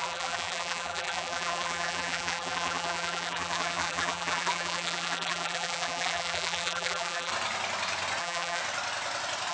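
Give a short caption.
2016 Harley-Davidson Street Bob's Twin Cam 103 V-twin with Vance & Hines pipes: a click.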